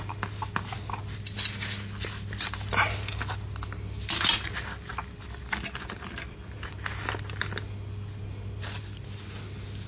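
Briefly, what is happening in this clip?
Scattered metal clinks and knocks as power steering pump parts, a hose fitting, bolt and washers, and tools are handled and set down on a wooden workbench.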